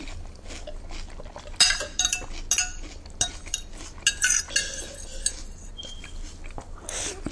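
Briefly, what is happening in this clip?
A metal fork and spoon clinking and scraping against glass bowls and a plate during eating: clusters of sharp, ringing clinks.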